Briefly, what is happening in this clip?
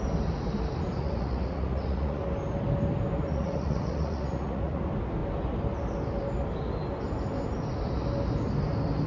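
Woodland ambience.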